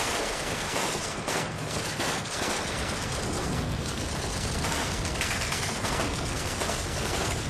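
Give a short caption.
Loud, continuous rapid gunfire like machine-gun fire.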